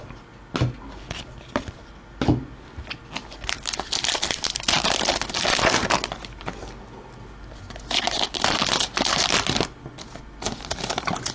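Foil wrapper of a Fleer Ultra hockey card pack being torn open and crinkled by hand, in two bursts of crackling a few seconds apart. Light rustles and taps of cards being handled come before and after.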